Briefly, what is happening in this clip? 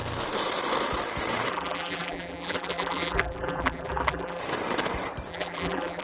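VEVOR benchtop wood lathe spinning a wood blank while a hand-held turning tool cuts into it: a steady hissing scrape of steel on wood over the low hum of the lathe's motor, dipping briefly a few times as the tool eases off.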